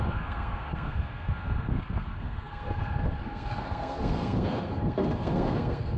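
Heavy diesel machinery running in a steady low rumble with a thin steady whine, mixed with wind rumble on the microphone that grows stronger in the last two seconds.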